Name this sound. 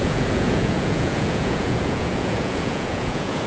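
surf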